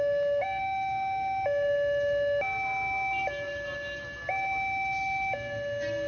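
Railway level-crossing warning siren sounding from its loudspeakers, a steady two-tone hi-lo signal switching pitch about once a second, warning that the crossing barriers are closing for an approaching train.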